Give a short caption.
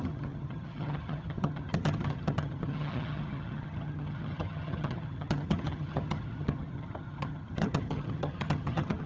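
Large fireworks display going off without pause: many overlapping bangs of aerial shells bursting, over a continuous low rumble.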